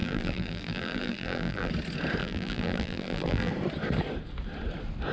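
Uneven steps and the scattered knocks and rattles of a mountain bike moving slowly over a dirt forest trail, with breathing in between.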